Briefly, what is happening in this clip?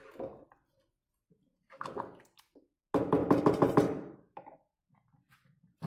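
Wooden spoon stirring a thick chicken filling in an aluminium pot, scraping and knocking against the pot in three short bursts with silent gaps between.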